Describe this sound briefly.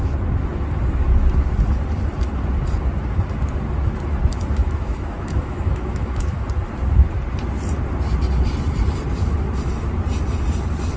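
Fingers rubbing and pressing coloured sand onto a sticky sand-art sheet: soft scratchy rubbing with scattered light ticks, over a steady low rumble.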